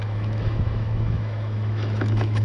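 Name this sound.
engine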